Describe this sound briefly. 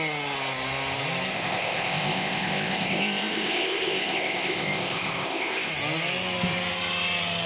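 Stihl MS 362 two-stroke chainsaw cutting through logs, its engine pitch repeatedly dipping as the chain bites into the wood and climbing back up between cuts.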